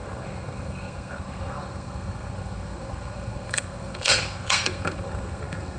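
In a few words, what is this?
remote control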